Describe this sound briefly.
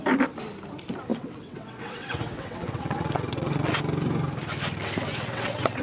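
Baby macaque crying out in shrill calls while its mother handles it roughly during weaning.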